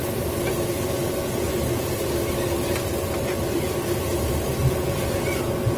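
A steady mechanical hum with a hiss under it, with two light knocks about four and a half and five and a half seconds in as a silicone spatula stirs tomato sauce in a stainless steel pan.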